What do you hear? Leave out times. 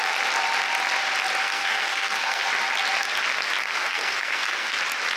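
Audience applauding steadily, with a few voices calling out over the clapping.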